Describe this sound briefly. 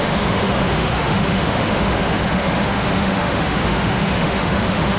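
Steady rushing cockpit noise of a private jet in flight: airflow and engine hum.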